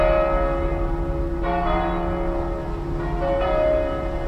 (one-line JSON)
{"title": "Montagnana Province of Padua, Italy - easter-bells campane-da-pasqua osterglocken", "date": "2012-04-08 17:58:00", "description": "osterglocken, abends; easter bells in the evening; campane da pasqua, sera", "latitude": "45.23", "longitude": "11.47", "altitude": "16", "timezone": "Europe/Rome"}